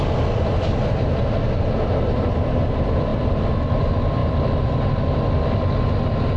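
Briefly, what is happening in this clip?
Volvo B9TL double-decker bus's six-cylinder diesel running at a steady cruise, a heavy low drone heard from inside the cabin.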